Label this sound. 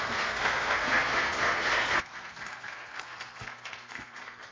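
audience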